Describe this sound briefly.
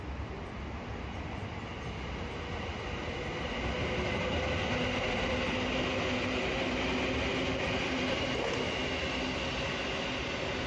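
A train running past on the rails.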